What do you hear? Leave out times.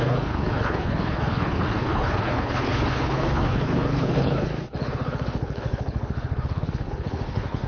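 Motorcycle engine running steadily under the rider as the bike pulls away and rides on.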